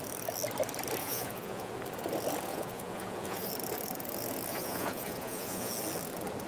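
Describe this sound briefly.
A hooked trout splashing and thrashing at the surface of the pond during the fight.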